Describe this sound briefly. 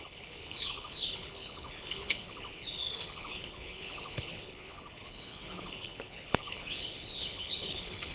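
Wild birds calling in forest, with scattered chirps.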